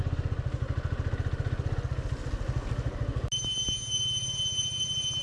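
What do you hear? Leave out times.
Motorcycle engine running as the bike is ridden.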